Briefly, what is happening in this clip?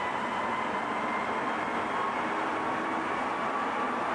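Interior running noise of a Sapporo Namboku Line 5000-series rubber-tyred subway car under way, with a steady whine that slowly rises in pitch as the train gathers speed.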